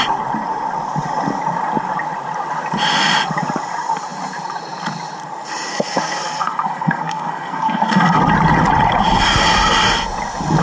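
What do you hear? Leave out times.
Underwater sound of scuba regulator breathing.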